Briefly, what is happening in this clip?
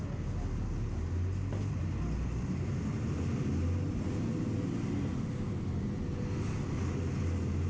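Heard from inside a VW 17.230 EOD bus on the move: its MWM 6.12 TCE six-cylinder turbodiesel runs under way with road and body noise.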